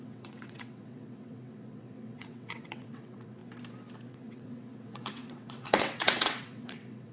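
Scattered light taps and clicks of hands handling things close to the microphone, with a louder cluster of knocks about six seconds in, over a steady low hum.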